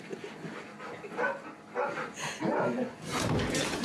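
A golden retriever barking and grumbling in short bursts while it wrestles in play, with a louder scuffling noise near the end.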